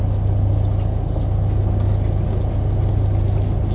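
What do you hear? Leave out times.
Washing machine running with a steady low drone, layered with the even rush of running shower water and rain.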